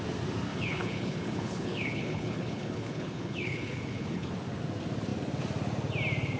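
A bird repeatedly gives a short whistled call that slides down in pitch, about four times at uneven intervals, over a steady low hum of outdoor background noise.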